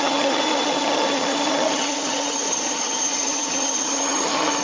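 Vacuum tube lifter's blower running steadily with a constant hum and rushing air, as the suction head holds an aluminium profile. A thin high whistle joins about two seconds in and stops shortly before the end.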